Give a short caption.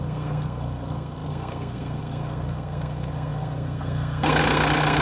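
Liebherr A 314 Litronic wheeled excavator's Deutz diesel engine idling steadily.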